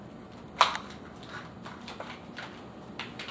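Handling clicks as a metal tool shank is seated in a cordless drill's chuck: one sharp click about half a second in, then a few faint ticks. The drill motor is not running.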